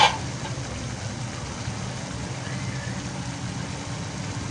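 Metal tongs clank once against an aluminium wok just after the start, then a steady low rumble carries on under the simmering chicken.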